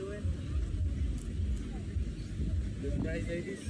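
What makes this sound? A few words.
voices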